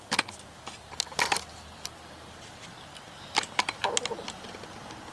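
Handling noise as the camera is moved and repositioned: scattered small clicks and rattles in a few short clusters, the loudest right at the start and again a little past three and a half seconds in.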